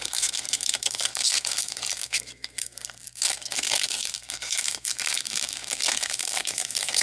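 Foil wrapper of a basketball trading-card pack being torn open and crinkled by hand, an irregular crackling and rustling.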